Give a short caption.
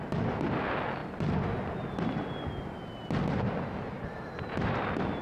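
Aerial fireworks shells bursting one after another in a rapid barrage, each a sudden boom that fades off.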